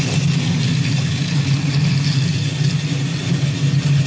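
The small battery-powered motor of a TrackMaster toy train running steadily, a constant hum.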